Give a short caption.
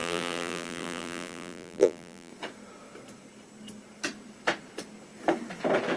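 Model railway train running on sectional track: the steady whir of the locomotive's small electric motor with wheel rumble.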